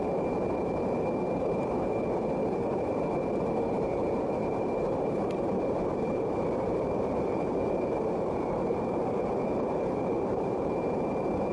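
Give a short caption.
Steady drone of a jet aircraft heard from inside its cabin: engine and airflow noise, with a thin steady whine above it.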